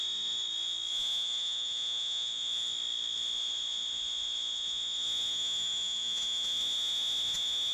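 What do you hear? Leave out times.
Wheelock MT fire alarm horn sounding one steady, high continuous tone after a pull station is pulled, keeping on without cutting out on its new bell-wire hookup.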